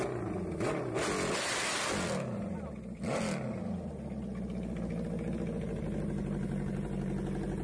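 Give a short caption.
Engines revving up and down across a run of short clips, the pitch rising and falling again and again.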